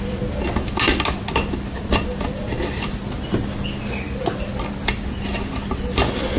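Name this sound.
handling parts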